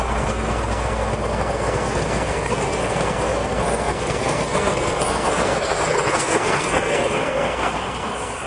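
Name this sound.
diesel train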